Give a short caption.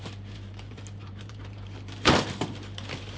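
Packing tape on a heavily taped cardboard shipping box being slit with a knife and the cardboard torn open: a run of sharp, irregular rips, cracks and crinkles.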